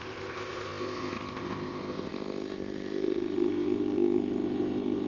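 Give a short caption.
Yamaha YZF-R6 inline-four engine idling steadily while warming up after a cold start.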